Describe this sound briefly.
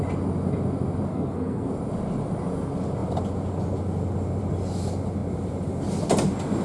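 Moscow Metro train running between stations, heard from inside the car: a steady rumble of wheels and motors.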